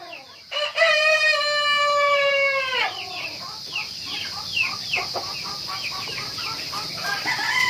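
A rooster crows once, a long call of about two seconds starting about half a second in. After it, a flock of free-range chickens keeps up short, repeated clucking calls.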